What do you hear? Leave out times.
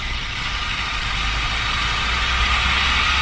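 Heavy trucks moving past in slow, jammed road traffic.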